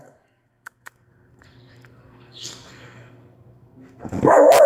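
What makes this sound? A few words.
dog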